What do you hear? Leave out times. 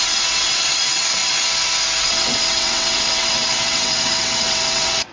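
Wire wheel on a bench grinder scrubbing surface rust off a steel air-spring mount.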